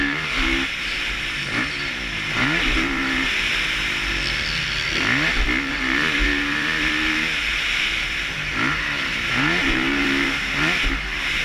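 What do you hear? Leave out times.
Honda 450 motocross bike's single-cylinder four-stroke engine revving up and falling back again and again while the bike is ridden around the track, with wind rushing over the helmet camera.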